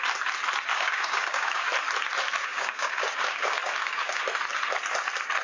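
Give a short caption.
A crowd applauding, many hands clapping together.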